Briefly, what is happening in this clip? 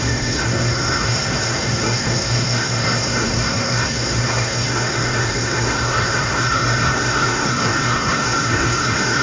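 Small permanent-magnet DC motor running steadily with an even, continuous whine.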